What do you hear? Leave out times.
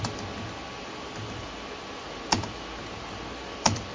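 A few isolated keystrokes on a computer keyboard: short sharp clicks over near silence.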